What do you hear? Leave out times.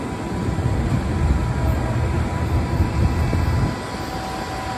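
NJ Transit ALP-45DP locomotive in diesel mode with its coaches rolling away, a low engine and wheel rumble. The rumble swells.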